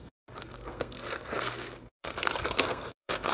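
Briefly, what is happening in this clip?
Handling noises from packing a lunch: plastic packaging crinkling and rustling, containers and food items being set down, in short bursts broken by abrupt cuts, over a steady low hum.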